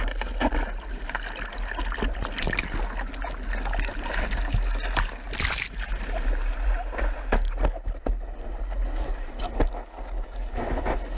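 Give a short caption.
Surf and whitewater rushing and splashing around a surfboard-mounted action camera, with water slapping over the camera housing and a constant low rumble.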